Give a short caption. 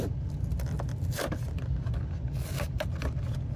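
A cardboard box and a clear plastic blister tray being opened and handled by hand.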